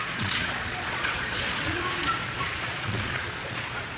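Shuffling footsteps, rustling and a few light knocks as a group of people get up and move about on a church platform.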